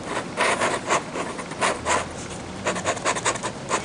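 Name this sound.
fountain pen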